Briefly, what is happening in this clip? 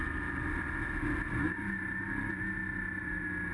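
Porsche Spec Boxster race car's flat-six engine heard from inside the cockpit, running hard on a wet track, its pitch rising and falling with speed and gear changes.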